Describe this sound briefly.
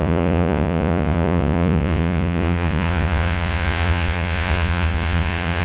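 Steady wind noise buffeting the microphone over the road noise of a moving vehicle.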